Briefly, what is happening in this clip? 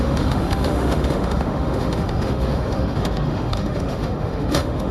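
Wheelchair tyres rolling over exposed-aggregate paving of small embedded stones: a steady rough rumble sprinkled with small clicks.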